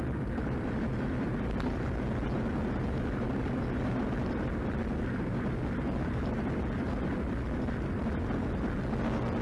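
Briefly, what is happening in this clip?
Steady wind rumble on a bike-mounted camera's microphone while riding at speed, with the hum of tyres on asphalt underneath.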